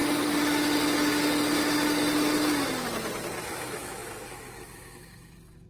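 Black+Decker electric hand mixer running steadily with its beaters in cream cheese in a glass bowl. About two and a half seconds in it is switched off: the pitch drops as the motor spins down and the sound fades away.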